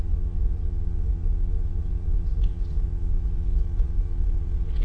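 Steady electrical mains hum, a low buzz at an even level, with a couple of faint ticks.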